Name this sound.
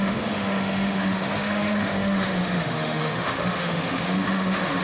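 jet ski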